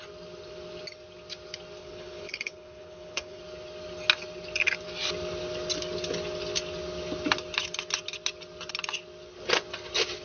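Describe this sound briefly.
Long metal bar spoon clinking and scraping against a stainless steel pitcher as yuja syrup is stirred, many small irregular clicks, over a steady hum.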